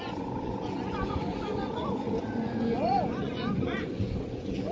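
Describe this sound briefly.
Bamboo hummers (guangan) on Balinese kites droning in the wind, several steady pitches layered at once, with crowd voices and gliding calls over them.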